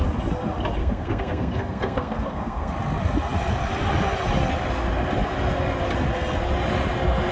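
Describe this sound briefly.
Heavy diesel machinery of an excavator loading a dump truck, running with a deep, uneven rumble.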